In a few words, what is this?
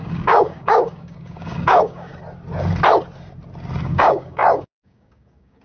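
dog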